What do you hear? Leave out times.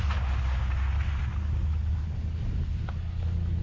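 Pickup truck driving through puddles on a wet road.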